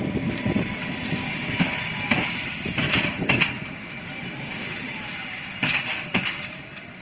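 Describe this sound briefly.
EN57AL 'Alina' electric multiple unit coming into its terminus and passing close by as it slows.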